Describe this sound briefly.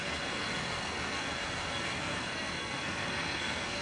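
Heavy emergency-vehicle diesel engines running under a steady wash of street noise, with a few faint high steady tones.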